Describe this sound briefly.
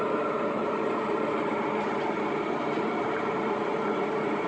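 Electric meat mincer running steadily with a motor hum and whir as soaked split chickpeas are forced through its perforated plate.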